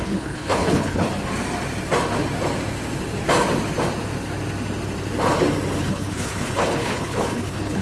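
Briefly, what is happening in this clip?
Komatsu PC200-8 excavator's diesel engine running steadily.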